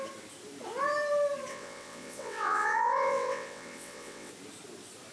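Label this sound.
cat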